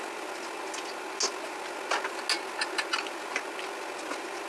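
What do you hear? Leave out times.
Scattered light clicks and metallic clinks of hand tools and small parts being handled while working on a stripped-down scooter, coming irregularly in small clusters with one sharper clack late on.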